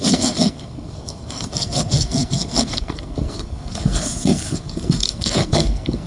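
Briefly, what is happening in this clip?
Sticks and kindling being worked and handled for a fire lay.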